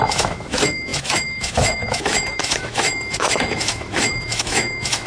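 A quick series of knocks, about two to three a second, many with a short bright ding ringing after them, as plastic drink bottles are pushed one after another into a car's door pocket and seat-back pocket.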